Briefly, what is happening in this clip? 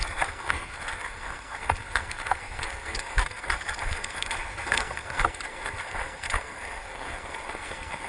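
Mountain bike riding over snow-covered trail.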